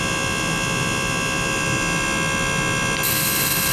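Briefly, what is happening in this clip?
Small water-circulation pump running with a steady hum of several fixed tones while its outflow pours into a stainless-steel tank.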